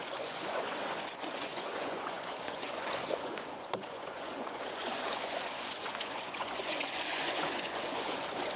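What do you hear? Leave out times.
Fast river current rushing and splashing around an open canoe's hull, heard from on board.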